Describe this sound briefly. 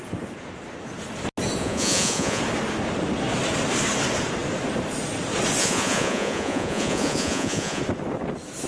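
Double-stack intermodal container train's well cars rolling past: a steady rumble with the clack of wheels and a few brief high wheel squeals.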